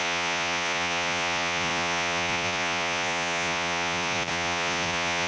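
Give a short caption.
Heavy rain falling in a steady, dense hiss.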